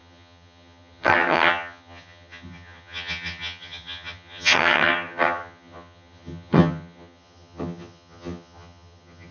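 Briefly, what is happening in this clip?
An angle grinder and a grinding wheel being handled and set down on a workbench: a run of knocks and clatters.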